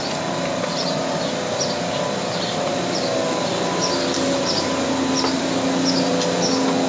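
Outdoor ambience: a short high chirp repeating every half second to second, over a steady low hum, with a couple of faint clicks.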